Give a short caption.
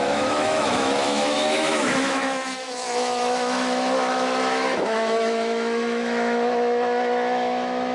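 Suzuki Swift GTi hill-climb race car's engine accelerating hard, its note climbing in pitch.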